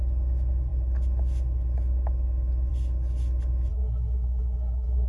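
Ford Taurus engine idling, heard from inside the cabin as a steady low rumble. Near the end the instrument cluster's warning chime starts, a repeating two-note tone, as a Check Charging System warning comes up.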